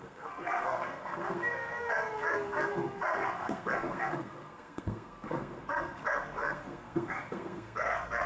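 A dog yipping and whimpering over and over, in short pitched bursts with a few drawn-out whines, and a couple of sharp clicks midway.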